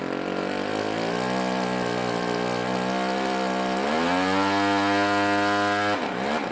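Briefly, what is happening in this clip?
Toyan FS-L200 inline two-cylinder four-stroke glow model engine running, its revs blipped up and down several times.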